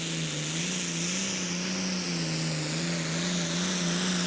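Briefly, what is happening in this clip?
A Farmall-bodied modified pulling tractor's engine at full throttle under load.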